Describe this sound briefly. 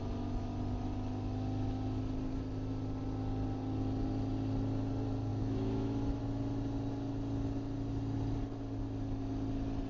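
Motorcycle engine running steadily at low speed in a low gear.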